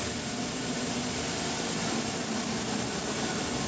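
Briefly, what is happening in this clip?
TRUMPF TruMatic L3030 3000 W CO2 laser cutting machine running and cutting sheet metal: a steady, loud hiss and hum.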